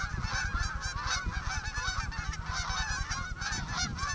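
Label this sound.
geese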